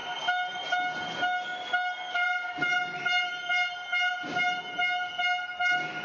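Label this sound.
crowd horns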